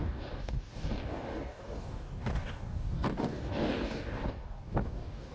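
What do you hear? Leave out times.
Wind rushing and buffeting over the microphone during a snowboard run: a loud low rumble that keeps swelling and easing, broken by many sharp knocks and clatters.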